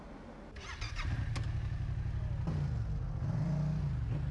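Yamaha MT-07 parallel-twin engine breathing through a full titanium Akrapovic exhaust with its dB killer fitted. It comes up loudly about a second in, then runs with a couple of dips and rises in pitch from throttle blips as the bike pulls away.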